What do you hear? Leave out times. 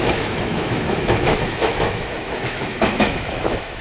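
Tobu 50050 series ten-car electric train pulling away.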